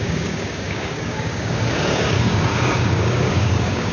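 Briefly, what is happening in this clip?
Yamaha NMAX scooter's single-cylinder engine running as the scooter pulls away and rides slowly.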